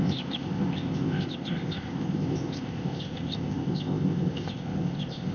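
A group of ducklings peeping: short, high chirps in scattered runs of a few a second, over a steady low hum.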